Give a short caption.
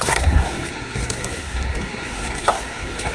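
Wood fire crackling in a camp fire pit, with several sharp pops scattered through it, the fire newly caught and burning fast.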